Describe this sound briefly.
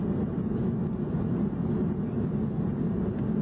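Jet airliner cabin noise heard from a window seat during descent: a steady, loud rush of engines and airflow.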